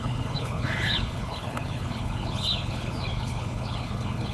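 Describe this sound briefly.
Outdoor ambience of a played-back video clip: a steady low rumble with birds chirping several times.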